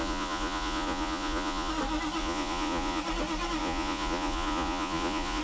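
Starter cranking a Mercedes V8 with a rapid, even rhythm, the engine not catching. Its rebuilt mechanical fuel distributor is delivering fuel, but the mixture is set far off.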